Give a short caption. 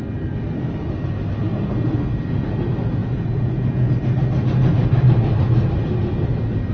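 Double-stack container freight train rolling past: a steady low rumble of wheels on rail with a faint steady high whine.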